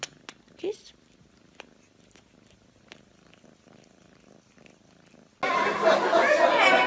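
A domestic cat purring faintly close up, with a few soft clicks. About two-thirds of the way through it cuts suddenly to loud chatter of several voices.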